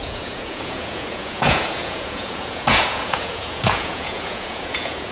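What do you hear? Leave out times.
Axe chopping dead branches.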